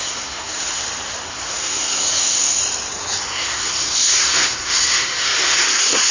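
Dry autumn leaves rustling and crunching as a redbone coonhound burrows its head through a leaf pile, with louder bursts of rustling from about halfway through.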